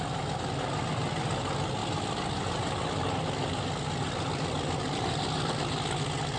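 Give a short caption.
Twin engines of a 32-foot Active Thunder performance powerboat running at low speed with a rough, noisy rumble.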